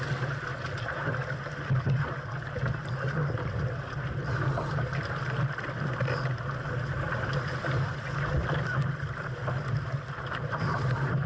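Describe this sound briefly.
470 sailing dinghy under way in a fresh breeze: a steady rush of water along the hull mixed with wind noise.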